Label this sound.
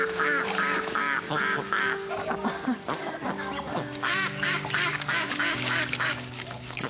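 duck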